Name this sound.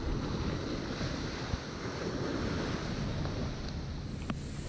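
surf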